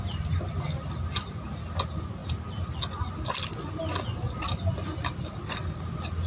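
Close-miked wet chewing of a soft, syrupy Indian sweet: many short moist mouth clicks and smacks with small squeaky chirps, over a low steady rumble.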